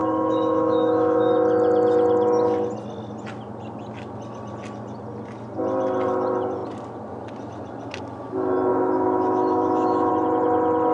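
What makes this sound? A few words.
train horn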